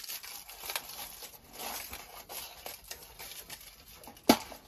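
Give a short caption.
Foil wrapper crinkling and tearing as a dog's chocolate Easter egg is unwrapped.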